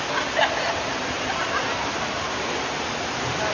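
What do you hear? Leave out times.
Steady rush of water in an indoor waterpark: slide water and waterfall features pouring into the pools, with splashing and scattered voices and shouts in the background.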